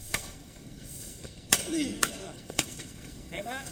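Badminton rackets striking a shuttlecock in a fast rally. A series of sharp hits comes in quick succession, about half a second apart through the middle of the stretch.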